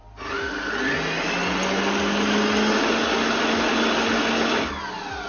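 Stand mixer whisking egg whites with sugar: the motor spins up with a rising whine about half a second in, runs steadily at speed, then winds down with a falling whine near the end as it is switched off.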